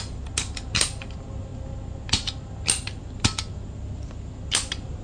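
Brass automatic quick-connect air hose coupling for 6 mm tube being snapped and handled: a series of about eight short, sharp metallic clicks, irregularly spaced, some close together.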